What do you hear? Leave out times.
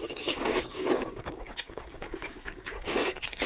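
Close-miked eating sounds of steamed chicken being eaten by hand: wet smacking, sucking and chewing, with the meat being torn apart.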